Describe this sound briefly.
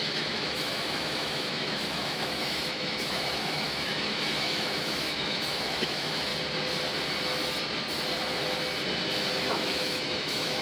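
Automatic spray-painting machine for wooden doors running: a loud, steady rush of machinery and moving air with a faint steady hum underneath.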